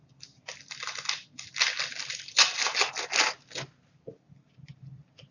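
A trading-card pack wrapper being torn open by hand, in three rasping rips over about three seconds, followed by a few faint taps of cards being handled.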